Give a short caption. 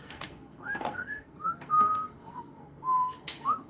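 A person whistling a short string of notes, some sliding upward, with a few light clicks and taps of handling in between.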